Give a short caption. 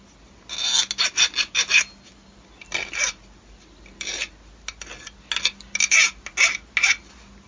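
Hand file scraping back and forth across a small cast pewter part, in runs of short strokes broken by pauses.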